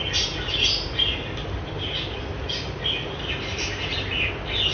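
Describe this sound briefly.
A pair of caged budgerigars chattering: a steady stream of short, high chirps and warbles with brief gaps, over a low steady hum.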